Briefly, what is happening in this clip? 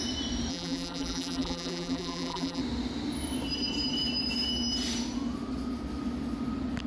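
London Underground S Stock (Bombardier Movia) train pulling in, its traction motor whine gliding steadily down in pitch as it slows, over a loud, steady rumble from the train.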